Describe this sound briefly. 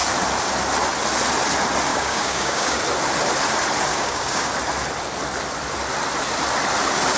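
Small waves washing and splashing, with wind blowing across the microphone.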